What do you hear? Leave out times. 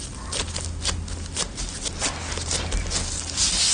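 Soft, oily potato yeast dough being pinched closed and pressed flat by hands in disposable gloves on a wooden tabletop: sticky squishing with small clicks and crackles of dough and glove.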